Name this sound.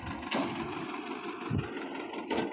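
tractor engine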